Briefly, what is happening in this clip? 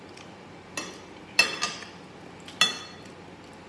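Metal spoon and fork clinking against a glass serving bowl.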